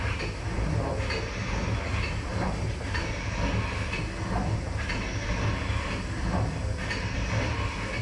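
The Tower Bridge cross-compound steam engine (built 1941) put under full steam and running slowly, a steady low rumble with a hiss of steam about once a second.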